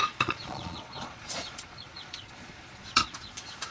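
Chickens peeping over and over in short, high, falling calls, with a few sharp knocks from a stirring stick against a metal cooking pot. The loudest knock comes about three seconds in.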